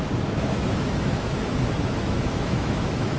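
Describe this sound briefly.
Steady rush of creek water, an even, unbroken noise with nothing else standing out.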